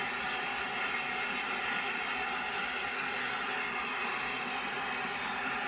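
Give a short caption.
Steam locomotive standing still, its steam hissing steadily with a constant whistling edge and no exhaust beats.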